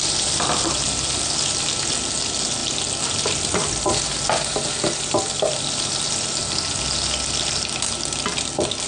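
Dried anchovies (teri) sizzling as they fry in hot oil in a wok, a steady hiss. A wooden spatula stirs them with a few short scrapes and taps against the pan.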